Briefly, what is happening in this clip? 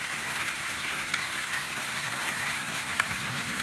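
Steady heavy rain falling on trees and the ground, an even hiss with scattered sharp drop ticks, from a thunderstorm.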